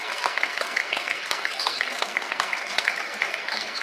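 Theatre audience applauding steadily: many hands clapping at once, with sharp individual claps standing out of the dense patter.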